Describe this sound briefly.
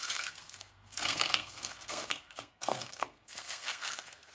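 Crisp deep-fried namak para (salted flour-dough strips) clattering and rustling against each other and on tissue paper as they are scooped by hand and dropped into a bowl, in irregular handfuls with short pauses between.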